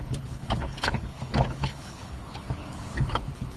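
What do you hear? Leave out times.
Irregular clicks, knocks and rattles of hands pulling at wiring and parts behind a squarebody Suburban's stripped-out dashboard, over a steady low rumble.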